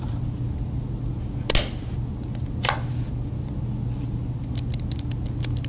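Two sharp clicks, then from about two-thirds of the way in a quick run of light clicks of handheld calculator keys being pressed, over a steady low hum.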